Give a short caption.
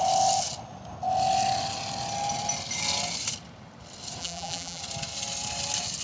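RC drift car's motor whining in bursts under a high hiss. The whine cuts out and comes back several times.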